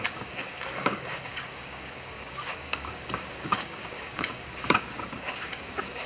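Eating by hand: faint, irregular small clicks and smacks of chewing and of fingers picking food off a plate, with a slightly louder pair about five seconds in.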